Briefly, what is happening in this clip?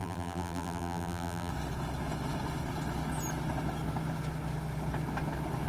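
Bulldozer's diesel engine running continuously at work, a steady low drone that swells and eases slightly with load.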